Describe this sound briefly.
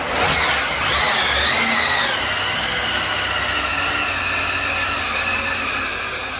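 Supercharged 540-cubic-inch big-block Chevy V8 running on an engine dyno, its blower whine over the engine noise, with a string of short throttle blips.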